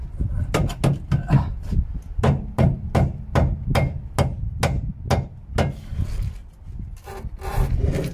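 A rubber mallet knocks the front lower suspension arm of a Mk1 Audi TT, driving the arm up into place. It is a steady run of blows, about three a second, that stops about six seconds in and gives way to fainter rubbing and scraping.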